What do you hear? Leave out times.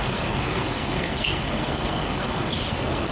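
Steady hiss of fishballs frying in oil in a steel wok, mixed with rain falling, with a few light taps of a wooden spatula against the wok.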